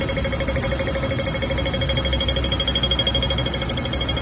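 Audible pedestrian crossing signal beeping rapidly at a steady pitch, the fast pattern that goes with the green walk light, over a low rumble.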